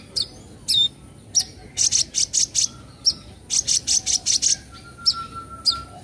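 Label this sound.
sunbird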